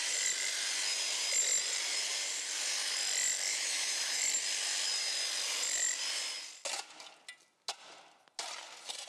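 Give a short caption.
Electric demolition hammer with a chisel bit chipping bricks out of the base of an old brick wall, running steadily with a motor whine over the rapid hammering.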